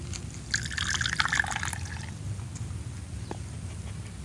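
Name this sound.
pouring liquid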